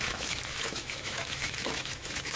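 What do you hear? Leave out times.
Worm-gear hose clamp on a throttle body air hose being loosened with a hand tool.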